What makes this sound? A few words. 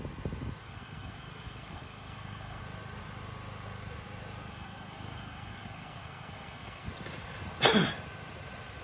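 cough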